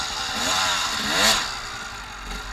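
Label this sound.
dirt bike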